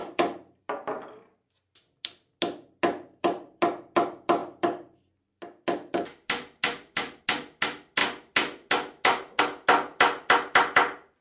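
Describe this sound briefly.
A steel hammer drives wooden wedges into through-joints in ash boards.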